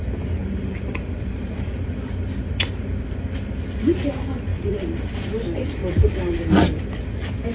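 Someone chewing a mouthful of dry cornstarch, with soft mouth sounds and a few sharp clicks, the loudest about two and a half seconds in. Children's voices are faintly heard in the background.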